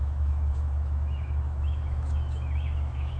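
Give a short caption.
Small birds chirping and twittering on and off over a steady low rumble, with a few faint clicks.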